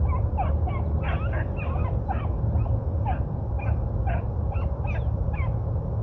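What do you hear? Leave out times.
A pack of beagles baying faintly at a distance while running a rabbit on scent.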